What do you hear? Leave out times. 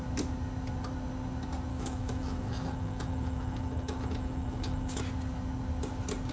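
Irregular light clicks and taps of small parts as a rubber cam belt is worked in around the gears of a Technics RS-M275 cassette deck's tape mechanism, over a faint steady hum.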